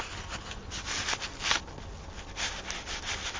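Handling noise: rubbing and scraping on the recording device as it is moved, in several short swishes, with a sharp click near the end. Under it runs a steady low hum, the compressor vibration being recorded.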